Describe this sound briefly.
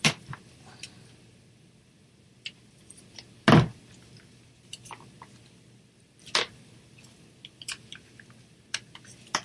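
Small handling noises of craft supplies on a tabletop: faint paper rustles and scrapes, with a few sharp knocks as objects are picked up and set down.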